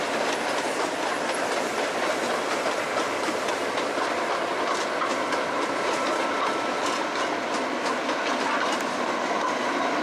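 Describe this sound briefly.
A Class 47 diesel locomotive approaching, its engine growing steadily louder.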